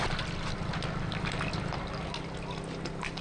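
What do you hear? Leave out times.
Small outboard motor on an inflatable dinghy running steadily as the dinghy comes alongside a larger boat.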